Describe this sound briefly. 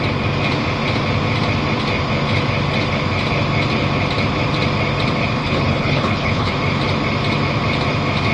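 Desktop automatic glue-dispensing robot running, its motor-driven axes moving the syringe head along the part: a steady mechanical whirring.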